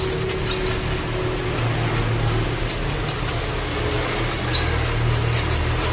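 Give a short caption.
A brush scrubbing dust off a laptop motherboard and its cooling fan: a light, scratchy rustle with a few soft clicks, over a steady low hum.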